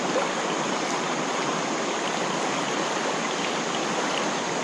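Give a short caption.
Steady hiss of river water rippling around a kayak, with a few abrupt jumps in level.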